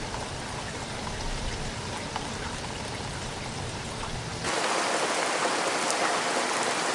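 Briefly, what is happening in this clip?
Steady rain falling, an even hiss with scattered ticks of single drops.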